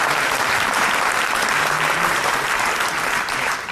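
Audience applauding, a dense clatter of many hands that dies away near the end.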